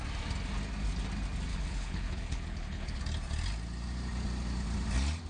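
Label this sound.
jeep engine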